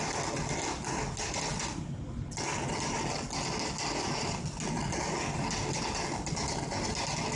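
High-voltage plasma arc from a double flyback transformer driver, crackling and buzzing as it sears a salmon patty in a steel pan. It weakens briefly a little over one and a half seconds in, then comes back.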